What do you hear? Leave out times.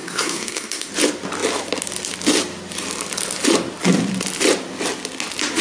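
Crunchy slime being squeezed and worked by hand: a continuous, irregular run of crackles and crinkles.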